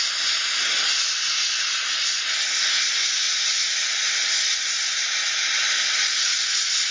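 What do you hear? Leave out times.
MAP gas and oxygen torch flame hissing steadily as it heats a crucible of sterling silver scrap that is just turning molten.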